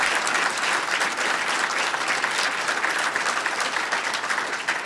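A room of people applauding: the steady, dense clatter of many hands clapping at once.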